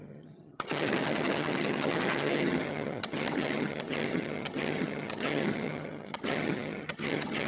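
Volley of gunfire from a line of INSAS 5.56 mm rifles firing together. Shots overlap thickly from about a half to two and a half seconds in, then thin out into separate shots and short strings, each trailing off in an echo, and die away near the end.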